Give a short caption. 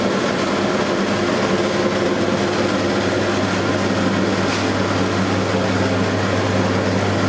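Electric grape-processing machinery running steadily.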